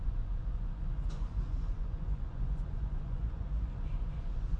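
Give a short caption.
Vehicle engine idling with a steady low rumble, heard from inside the cab.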